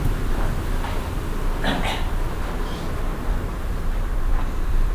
lech, arlberg, at church entrance
At the main entrance of the church, some people leaving and entering the church. The sound of the queeky wooden door and the ski shoes and ski sticks that the people wear.
international soundscapes - topographic field recordings and social ambiences
Lech am Arlberg, Austria, 6 June 2011